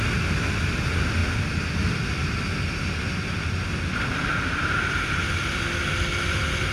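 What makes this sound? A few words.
motorcycle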